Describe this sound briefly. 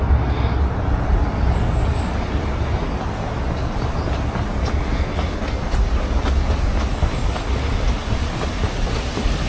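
Wind noise on an outdoor microphone.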